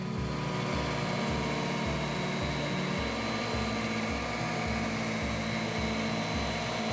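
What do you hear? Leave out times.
Handheld electric circular saw running steadily as it cuts a single shallow anti-slip groove along the edge of a pinewood stair tread.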